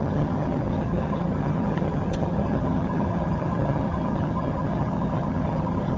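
Heuliez GX 327 city bus engine idling steadily while the bus stands at the stop. A single brief high tick comes about two seconds in.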